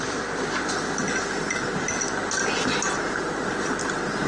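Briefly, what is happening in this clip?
A metal fork clinking and scraping faintly against a ceramic plate a few times, with quiet chewing of baked beans.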